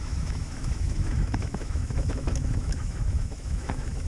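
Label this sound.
mountain bike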